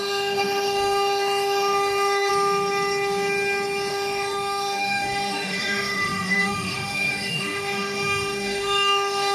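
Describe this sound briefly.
CNC router spindle running at speed with a steady high whine, carving a wooden baluster turning on the machine's rotary axis, with a rough, uneven cutting noise underneath.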